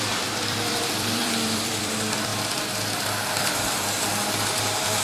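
Kato N-scale CSX GE AC4400CW locomotive pulling coal hoppers around the track on DC power, running faintly: a steady hiss with a low hum that pulses about four times a second.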